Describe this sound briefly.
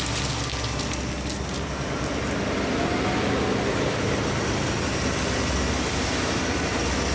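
Takeuchi TB2150 excavator's diesel engine running steadily under work.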